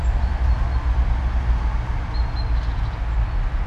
all the mornings of the ... - aug 19 2013 monday 07:47